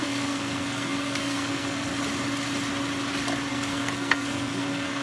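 Stir-fry vegetables and chicken sizzling steadily in a frying pan as they are stirred, over a steady low hum. There is a light tap of the spatula on the pan about four seconds in.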